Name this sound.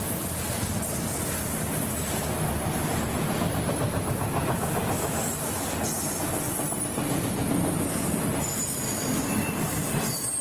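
freight train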